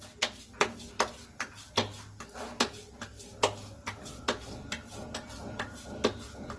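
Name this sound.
dough patting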